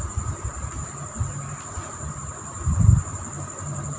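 A steady, high-pitched whine with a fainter lower hum beneath it, over an irregular low rumble, with one low thump about two and a half seconds in.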